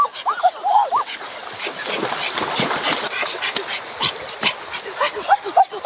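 A fast run of short chirping animal calls, about four a second, breaks off about a second in. Rustling and footsteps through tall grass and dry soil take over, and the calls start again near the end.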